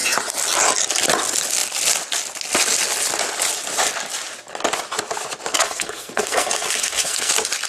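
Plastic shrink wrap being torn off a trading-card box and crumpled in the hands, a dense crinkling with many sharp crackles.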